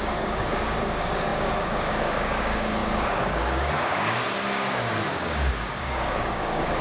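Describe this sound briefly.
Common-rail turbo-diesel car engine idling.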